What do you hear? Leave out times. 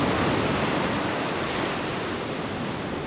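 Sea surf breaking over rocks and washing up a sandy beach.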